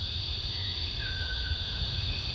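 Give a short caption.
Steady high-pitched insect chorus in forest, over a low rumble.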